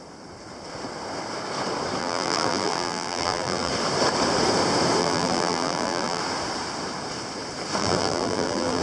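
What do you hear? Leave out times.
Sea waves breaking and washing up a sandy beach.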